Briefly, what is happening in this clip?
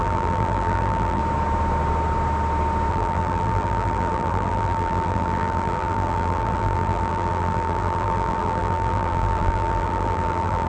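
Steady hiss with a low hum and a constant high-pitched whine, like electrical noise on an open recording line.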